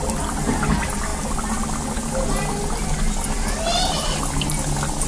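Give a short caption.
Rounds of maida dough (badshahi) deep-frying in hot oil in a metal pot: a steady sizzle full of small crackles and pops.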